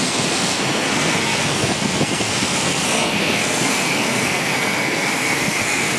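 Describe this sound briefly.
Severe thunderstorm: heavy rain and strong wind through trees make a loud, steady rush, with wind buffeting the microphone.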